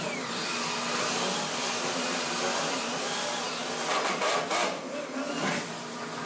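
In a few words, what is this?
drill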